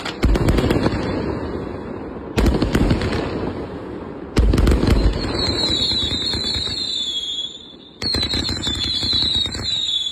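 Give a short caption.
A 1.2-inch, 258-shot fireworks cake firing in rapid volleys of shots and bursts.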